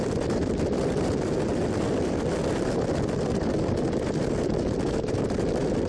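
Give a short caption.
Motorcycle riding at a steady cruise: engine and road noise blended with wind rushing over the microphone, an even, unbroken noise.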